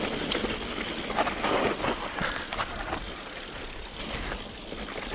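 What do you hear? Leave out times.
Mountain bike descending a rocky trail: a constant rush of tyre and riding noise with frequent knocks and rattles as the bike clatters over rocks.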